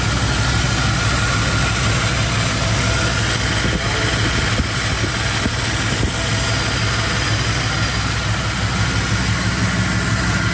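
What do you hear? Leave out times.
1996 Chevrolet Impala SS's LT1 V8 idling steadily.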